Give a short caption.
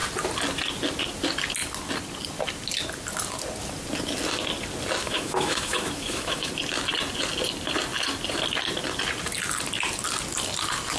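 Close-up chewing and crunching of crispy Korean fried chicken, an irregular run of crisp crackles as the fried coating breaks between the teeth.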